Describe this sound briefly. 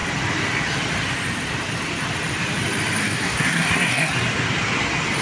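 Steady road traffic: a container semi-trailer truck rolling slowly past with motorcycles riding by, a continuous low engine rumble and tyre noise.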